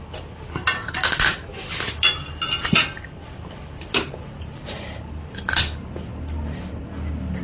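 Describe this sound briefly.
Cooked crab shell cracked and crunched between the teeth while eating: a series of sharp cracks and snaps.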